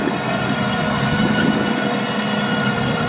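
Ropa Tiger 4 self-propelled sugar beet harvester at work: a steady engine and machinery noise with a few constant tones running through it.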